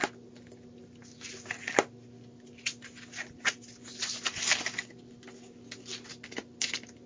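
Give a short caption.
Paper pages of a disc-bound Happy Planner being flipped one after another.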